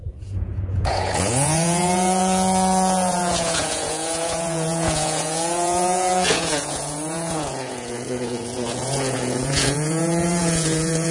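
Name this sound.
string trimmer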